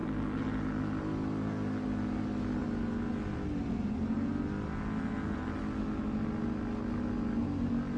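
ATV engine running under way on a trail, its pitch dropping about three and a half seconds in as the revs fall, then climbing back as it accelerates again.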